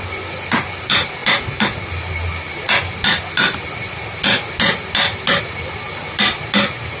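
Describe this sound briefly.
Hammer tapping a carving chisel into wood, in quick runs of three to five sharp strikes with short pauses between.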